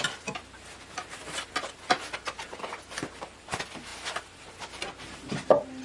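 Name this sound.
hammering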